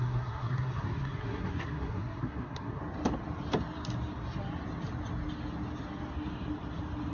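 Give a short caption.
Steady low rumble of a vehicle idling.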